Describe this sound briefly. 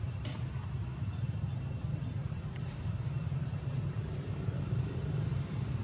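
Steady low rumble with a light hiss, broken by a few short faint clicks.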